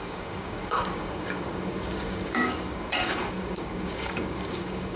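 Potatoes and capsicum sizzling in a cast-iron kadai with a cup of water just added, while a wooden spatula stirs them, knocking against the pan about four times.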